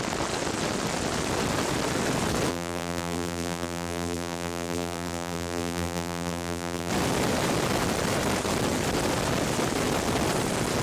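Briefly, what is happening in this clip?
A vehicle running at speed during a race, with heavy wind noise on the microphone.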